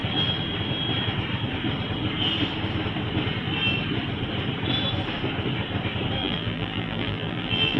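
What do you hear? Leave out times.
Steady running of a moving auto-rickshaw heard from its open-sided passenger seat: the small engine and the rattle of the body and road noise, with no let-up.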